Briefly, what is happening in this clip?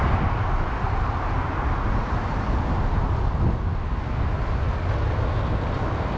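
Road traffic noise heard from a moving bicycle: steady wind and road rumble at the camera microphone.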